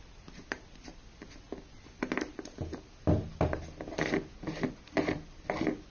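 Handling noise from a cast epoxy resin jar and its lid: a few light clicks, then from about two seconds in a quick run of knocks, taps and scrapes as the jar is set down and its lid gripped and turned. The loudest knock comes about three seconds in.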